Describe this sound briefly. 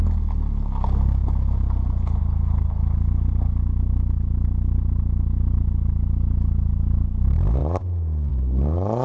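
Alfa Romeo Brera S 2.2's four-cylinder engine heard at the tailpipes through a stainless cat-back exhaust with the centre silencer removed, droning steadily while cruising.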